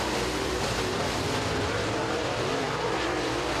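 Dirt super late model race cars' V8 engines running at racing speed around a dirt oval, a steady drone of several engines under load.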